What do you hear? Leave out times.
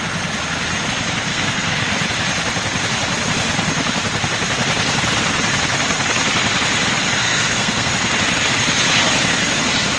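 CH-47 Chinook tandem-rotor helicopter taxiing with both rotors turning: steady rotor noise over a constant high whine from its twin T55 turboshaft engines.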